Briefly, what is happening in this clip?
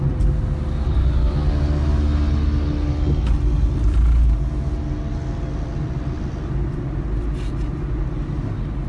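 Steady low rumble of a car driving, engine and tyre noise heard from inside the cabin.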